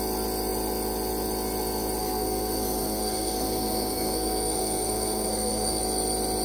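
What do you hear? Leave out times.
Nebulizer compressor running with a steady, unchanging hum and whine while it mists medication to the cat.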